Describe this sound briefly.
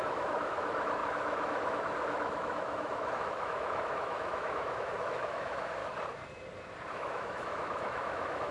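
Jura Railways metre-gauge passenger train running along the line, heard from the driver's cab: a steady running rumble with a constant whine.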